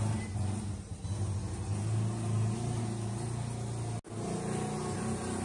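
A steady low engine-like hum, like a motor vehicle's engine running, with a brief total drop-out of sound about four seconds in.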